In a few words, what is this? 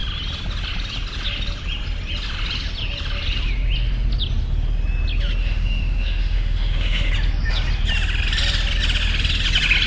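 birds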